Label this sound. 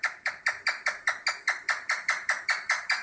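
parakeet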